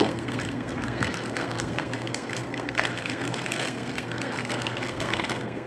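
Clear plastic zip bag crinkling as hands open it and pull out a plastic connector, with many small crackles throughout.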